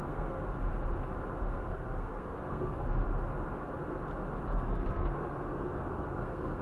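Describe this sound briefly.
Car driving at road speed, heard from inside.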